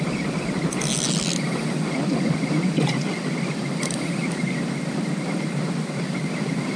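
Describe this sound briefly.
Insects chirping steadily in the background.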